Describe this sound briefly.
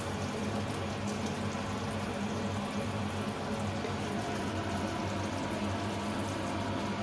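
Tomato sauce with beef balls simmering and bubbling in a frying pan, over a steady low hum.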